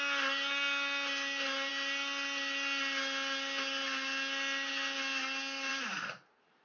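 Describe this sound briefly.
Small electric grinder-blender motor running at a steady whine, its blades chopping garlic cloves with a little water into a paste.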